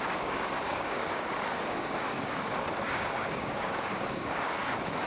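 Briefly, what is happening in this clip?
Steady rush of airflow over the onboard camera of a Skywalker FPV plane in cruising flight, with the steady hum of its electric motor and propeller underneath.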